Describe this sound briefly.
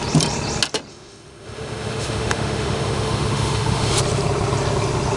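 A small boat motor idling steadily.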